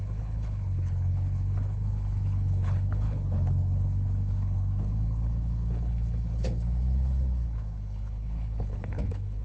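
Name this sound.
SUV engine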